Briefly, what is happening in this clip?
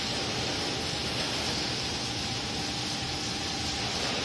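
Steady factory-floor noise from a gantry robotic welding line at work.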